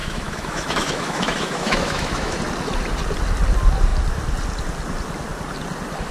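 Sea water lapping and washing against breakwater rocks, a steady noisy wash, with light wind on the microphone and a few faint clicks.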